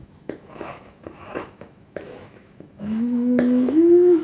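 Pencil scratching on paper in a few short strokes, then a voice humming a few held notes that step up in pitch from about two and a half seconds in; the humming is the loudest part.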